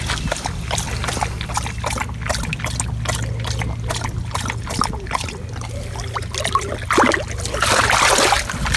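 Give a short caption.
Black Labrador wading in a shallow stream, water sloshing and trickling around it.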